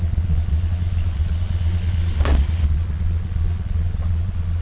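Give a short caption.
Low, steady rumble of an old pickup truck's engine left idling.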